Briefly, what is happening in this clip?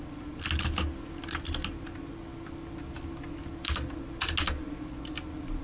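Computer keyboard typing.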